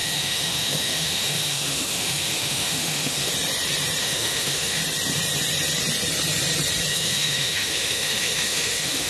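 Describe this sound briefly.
Top-loading washing machine filling: water spraying into the tub over clothes and suds, a steady hiss with a thin high whistle running through it.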